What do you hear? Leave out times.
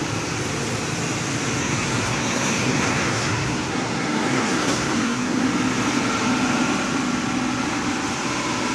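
Road traffic: cars and a motorcycle passing with engines running, over a steady hiss.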